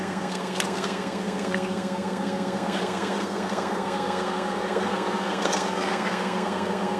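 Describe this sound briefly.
Boat motor running steadily with a constant hum, with a few short sharp ticks.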